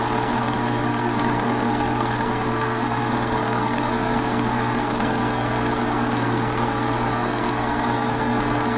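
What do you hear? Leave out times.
Steady, unchanging mechanical whir of a running movie projector, picked up during the transfer of a silent Super 8 film.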